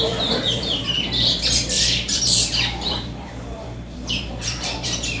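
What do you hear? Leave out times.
A caged bullfinch singing in rapid, high-pitched chirping phrases.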